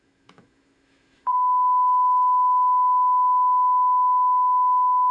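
A loud, steady 1 kHz test tone from a tone generator, one pure unwavering pitch starting about a second in, used as the reference for calibrating a sound level reading. A faint click comes just before it.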